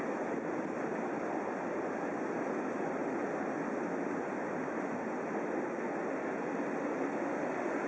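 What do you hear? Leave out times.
Freight train of tank wagons rolling past.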